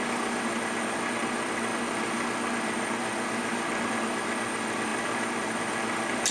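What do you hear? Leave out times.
Draft inducer blower of a Trane 92% AFUE gas furnace running with a steady hum, purging the heat exchanger before the burners light.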